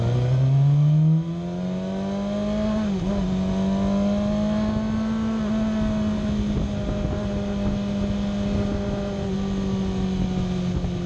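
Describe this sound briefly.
Kawasaki ZX-6R 636 inline-four engine at steady revs.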